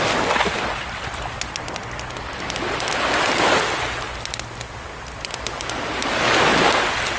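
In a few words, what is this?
campfire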